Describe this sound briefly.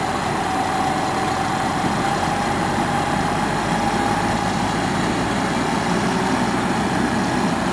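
Heavy diesel truck engines running steadily under load while a tandem-axle dump truck stuck in mud is pulled free by a wrecker.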